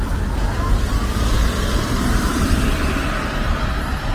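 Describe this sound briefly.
A road vehicle passing.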